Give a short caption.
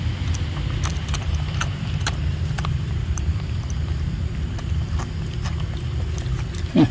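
Small clicks and smacks of a long-tailed macaque drinking milk through a straw from a carton, over a steady low rumble.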